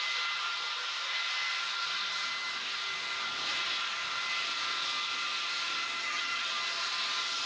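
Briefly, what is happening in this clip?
Airbus A320neo's Pratt & Whitney PW1100G geared turbofans at taxi thrust, a steady whine made of several high tones over a jet hiss.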